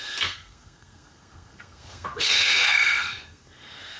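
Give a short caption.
A man's heavy breathing as he works through dumbbell bench presses.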